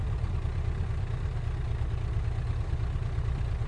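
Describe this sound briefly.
Heavy diesel engine of earthmoving machinery running steadily with a low rumble.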